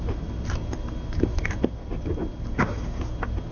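Close-miked eating sounds: chewing with small, irregular mouth clicks and smacks, and a metal spoon scraping and tapping in a plastic dessert box, over a steady low hum.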